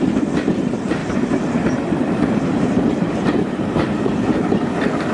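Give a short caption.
Steam locomotive hauling a train of coaches.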